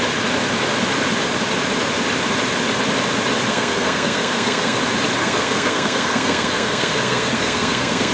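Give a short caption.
Air-blast orchard sprayer's 75 cm axial fan running steadily, a continuous rushing blast of air and spray mist with a low machine hum beneath it.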